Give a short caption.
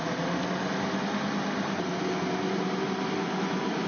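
UAZ-469 off-roader's engine held at steady, raised revs under load as the vehicle climbs a snowy, icy slope, its pitch drifting only slightly.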